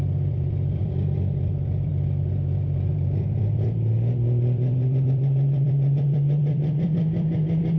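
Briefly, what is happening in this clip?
A Prostock pulling tractor's diesel engine at full power dragging the weight sled.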